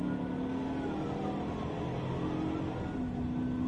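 Police siren wailing in slow rises and falls, about two cycles, over a patrol car's engine accelerating hard at highway speed, heard from inside the cruiser.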